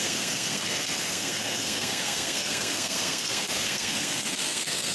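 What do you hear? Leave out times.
A steady, even hiss of noise that holds at one level, with a few faint ticks.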